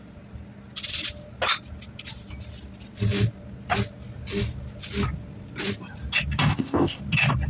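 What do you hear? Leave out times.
Metal lathe parts and tools being handled and set down: scattered clinks and knocks.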